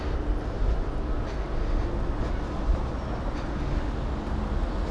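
City street noise: a steady rumble of road traffic.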